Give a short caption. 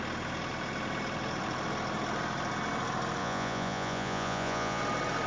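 LS XR3135 compact tractor's diesel engine running steadily, heard close up from the tractor.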